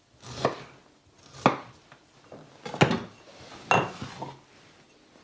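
A kitchen knife slicing fresh ginger on a cutting board: about five sharp knocks of the blade on the board, roughly a second apart.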